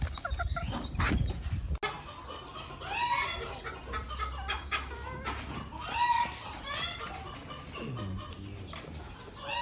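Bantam chickens clucking, with several drawn-out calls that rise and fall, a second or two apart. In the first two seconds there is rustling and a sharp knock as the cardboard box the hens came in is handled.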